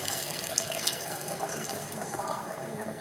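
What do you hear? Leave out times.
Milk poured from a mug into a pan of fried chicken masala, splashing into the thick gravy.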